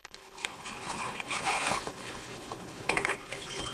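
Small clicks and scraping of a compact fluorescent spiral bulb being screwed into a ceiling fan light socket inside a glass shade, with a sharp click at the start and a few more clicks about three seconds in.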